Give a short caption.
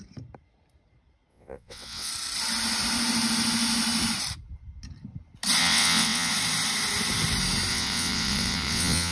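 DeWalt Atomic 20V brushless cordless drill boring pilot holes, a little over 1/4 inch, through a fiberglass boat deck. It runs in about five separate bursts, stopping and starting between them, with a steady high motor whine.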